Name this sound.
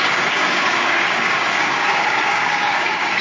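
audience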